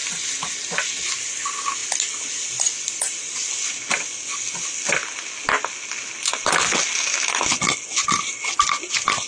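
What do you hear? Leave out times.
Kitchen cooking sounds.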